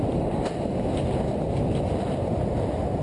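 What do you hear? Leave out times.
Steady low rumble of a bobsled coaster car running down its rail track at speed, with wind buffeting the microphone.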